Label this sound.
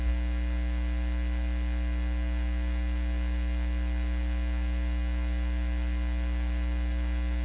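mains hum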